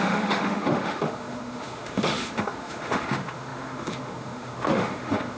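Car door and interior sounds as someone gets into the passenger seat: rustling and a few knocks and clicks, then a loud door shut about four and a half seconds in.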